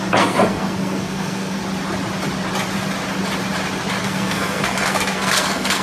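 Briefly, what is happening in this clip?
Steady mechanical hum from the pallet inverter, broken by occasional metal knocks and clanks as its clamp plates release the load and the top plate rises.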